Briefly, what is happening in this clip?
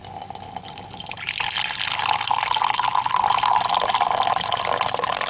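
Coffee pouring in a thin stream into a ceramic mug.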